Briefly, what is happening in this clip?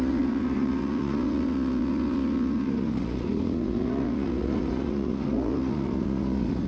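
Honda XL750 Transalp's parallel-twin engine, breathing through a Mivv Dakar exhaust with an Arrow decat, running under varying throttle while being ridden.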